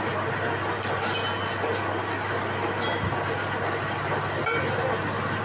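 Manual lathe running steadily, a constant low hum under mechanical noise, with a few light metallic clinks, about a second in and again near the end.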